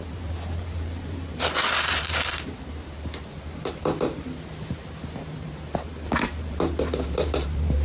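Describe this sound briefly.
Kitten eating from stainless steel bowls of dry kibble and wet food: faint scattered crunches and clicks.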